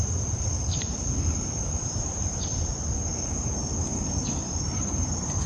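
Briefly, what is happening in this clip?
Insects trilling without a break on one high pitch, with a few short sharp clicks and a low rumble underneath.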